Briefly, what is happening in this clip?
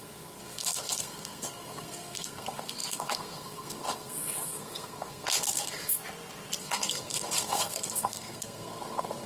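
Close handling noise of small hardware on a wooden workbench: scattered clicks, taps and light rubbing as screw terminals and wire leads are handled.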